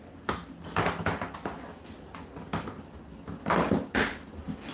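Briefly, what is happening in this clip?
Indesit IDC8T3 condenser tumble dryer running, its drum tumbling a load of laundry: irregular knocks and thuds as the clothes drop inside, over a low steady hum.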